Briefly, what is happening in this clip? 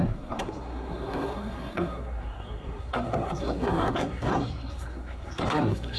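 Half-inch metal conduit blind frame scraping and clanking against a jon boat's rails as it is shifted into position, in several uneven bursts.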